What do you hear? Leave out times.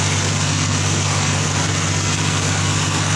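Plymouth Valiant's 225 slant six engine running steadily at idle, freshly cold-started after months of storage.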